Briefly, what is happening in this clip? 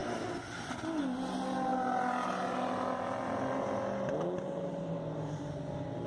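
Two cars at full throttle in a drag race, a turbocharged SEAT León and a Nissan 350Z. The engine note holds a steady pitch.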